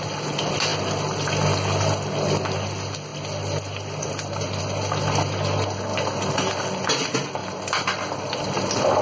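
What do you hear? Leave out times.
Two eggs frying in oil in a nonstick pan, sizzling steadily with scattered pops and crackles.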